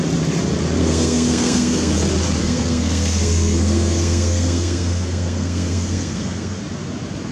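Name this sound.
background noise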